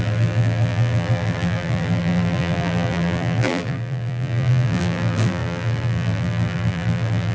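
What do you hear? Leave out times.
Predator 670cc V-twin engine idling steadily on a cold start.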